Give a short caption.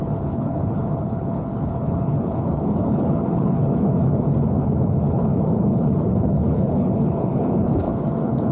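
Steady road and tyre noise with engine hum from a car driving along a highway, heard from inside the cabin.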